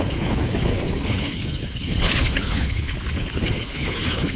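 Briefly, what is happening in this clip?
Wind buffeting the camera microphone and a mountain bike's tyres rolling fast over a dirt and gravel trail, with a few sharp clicks or knocks from the bike and stones.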